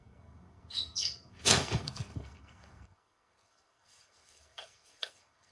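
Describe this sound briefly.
Kraft paper gift bag rustling and crinkling in three short bursts as a cat pushes its head into it and shoves it about.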